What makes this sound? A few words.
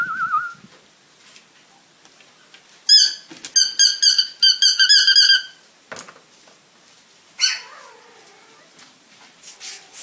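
whistle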